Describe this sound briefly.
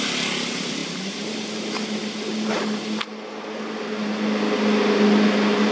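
A motor engine running steadily.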